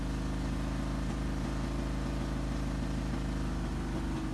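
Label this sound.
race car engine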